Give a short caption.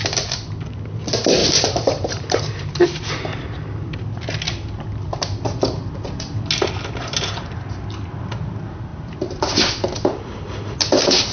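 Golden retriever puppy eating dry kibble from a plastic slow-feeder bowl: irregular bursts of crunching and of kibble rattling against the plastic.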